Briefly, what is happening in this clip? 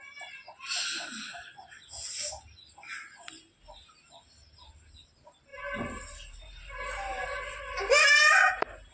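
Chickens clucking.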